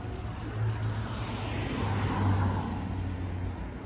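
A car passing by on the street: its tyre and engine noise swells to a peak about two seconds in, drops in pitch as it goes past, and fades, over a steady low traffic hum.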